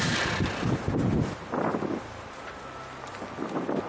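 Wind buffeting the microphone outdoors, strongest at the start, with a few soft low thumps in the first second and a half.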